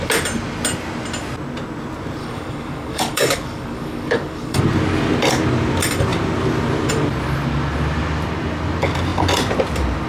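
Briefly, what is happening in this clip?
Irregular light knocks and clinks of soap-cutting work: a wire soap cutter, a wooden cutting box and freshly cut soap bars handled and set down, with soft rustling between.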